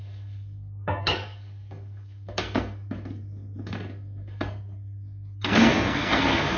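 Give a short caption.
A few clinks and knocks as sugar is tipped into a blender jar from a cup.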